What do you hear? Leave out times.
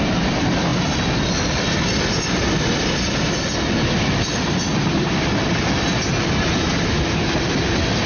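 Freight train's boxcars rolling past close by: a steady rumble of steel wheels on rail with repeated clicking over rail joints.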